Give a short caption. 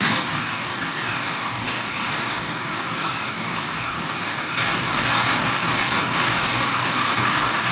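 Steady rain hiss.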